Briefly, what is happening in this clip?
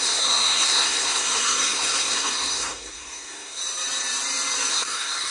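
Handheld angle grinder cutting through a porcelain tile panel: a loud, steady grinding screech.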